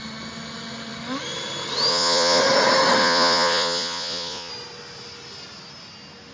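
70mm electric ducted fan of a radio-controlled F/A-18 model jet, whining steadily. The whine rises in pitch about one and a half seconds in as the throttle is opened for takeoff. It is loudest as the jet runs past and lifts off, then fades as the jet climbs away.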